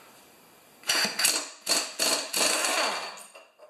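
Pneumatic impact wrench hammering in several short bursts, starting about a second in and stopping after about two and a half seconds, as it undoes the flywheel nut that holds the starter cup on a Tecumseh lawnmower engine.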